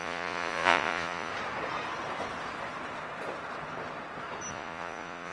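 Passenger train cars rolling slowly past, their steel wheels running on the rails with a continuous rumble and occasional clicks over rail joints. A sharp metallic clank comes about half a second in, the loudest moment.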